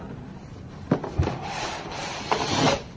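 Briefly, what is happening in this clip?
Hands handling the plastic back casing of a monitor as it is tilted up: a few light knocks.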